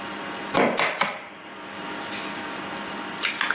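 An egg being cracked against the rim of a bowl: three sharp cracks about half a second in, then a few lighter clicks near the end as the shell is handled.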